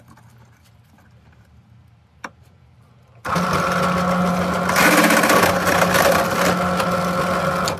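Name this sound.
power tools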